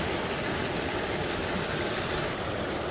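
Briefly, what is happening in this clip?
Mountain headwater stream rushing steadily.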